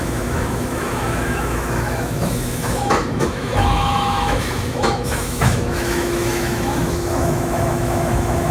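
A CNC vertical milling machine cutting a metal block under flood coolant: steady machining noise with the hiss of coolant spray. There are several sharp clicks about halfway through, and after them a steady tone.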